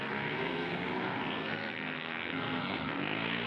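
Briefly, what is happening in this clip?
Several motorcycle engines revving and pulling away one after another, their overlapping pitches rising and falling as the bikes pass.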